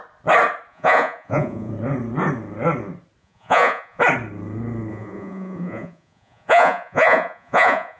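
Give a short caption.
Pembroke Welsh Corgi barking in quick runs of several sharp barks, with low growls between the runs, worked up over a large femur bone.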